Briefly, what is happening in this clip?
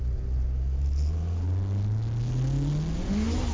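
Nissan Silvia S15's turbocharged SR20 four-cylinder engine heard from inside the cabin as the car accelerates through the gears.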